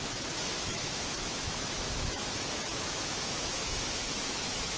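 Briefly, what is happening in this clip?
Steady rushing of storm wind through a woodland tree canopy, the leaves hissing evenly.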